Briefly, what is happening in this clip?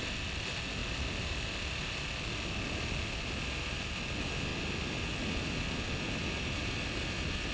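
Motorcycle riding at speed on an open road: steady wind rush and road noise over the engine's drone.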